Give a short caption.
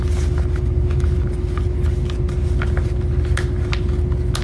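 Sheet of paper being folded and creased by hand: scattered crisp rustles and small taps as the folds are pressed flat, over a steady low hum.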